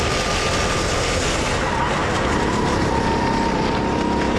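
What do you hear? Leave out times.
Go-kart engine at racing speed, its pitch rising and falling with the throttle.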